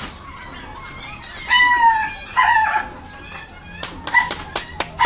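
An animal calling: two short calls that fall slightly in pitch, then a quick run of short sharp chirps near the end.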